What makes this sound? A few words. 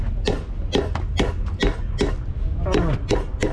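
hammer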